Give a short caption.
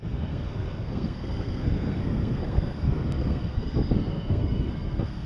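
Wind buffeting the microphone: a low, gusting rumble with no clear engine rhythm.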